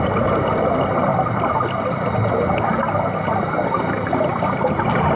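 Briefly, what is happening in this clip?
Scuba regulator breathing heard underwater.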